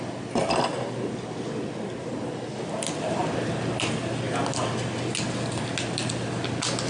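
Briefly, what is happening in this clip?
Scattered light clicks and taps in quick irregular runs over a steady low hum.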